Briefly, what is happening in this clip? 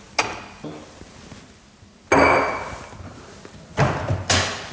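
Kitchen wall-cabinet doors with frosted glass panels being lifted open and swung shut: a string of sharp knocks and bangs.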